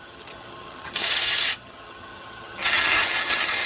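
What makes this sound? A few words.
welder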